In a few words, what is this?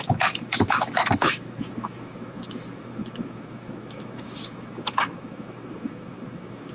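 computer mouse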